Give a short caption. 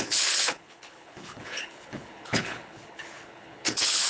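MIG welder tack-welding steel plates together.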